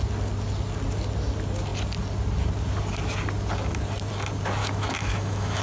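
Aged paper pages of an old printed book being turned by hand: a few soft rustles and flicks of paper, busiest in the second half, over a low steady hum.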